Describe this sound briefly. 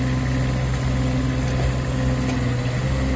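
Kubota KX016-4 mini excavator's three-cylinder diesel engine running steadily.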